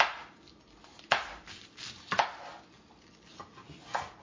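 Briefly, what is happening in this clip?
Kitchen knives chopping vegetables, cabbage among them, on cutting boards.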